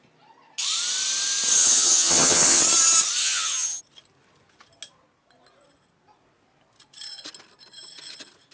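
Power tool, most likely an angle grinder, cutting through a steel tube for about three seconds: a loud, harsh hiss over a motor whine that rises and dips with the load, then falls quickly as the tool is lifted off. Faint metallic scraping and rattling follow near the end.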